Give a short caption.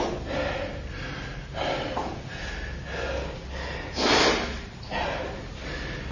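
A man breathing hard.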